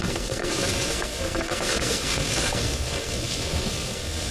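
Go stones clicking: a dozen or so scattered sharp clicks of stones against one another and the bowl, the loudest right at the start and about one and a half seconds in, over a steady tape hiss.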